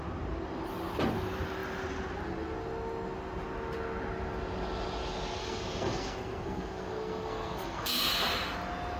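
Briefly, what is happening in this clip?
Car-transporter truck's hydraulic system running as the driver works the deck controls.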